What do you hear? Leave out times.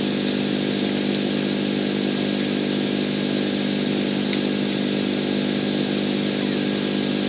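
Night ambience.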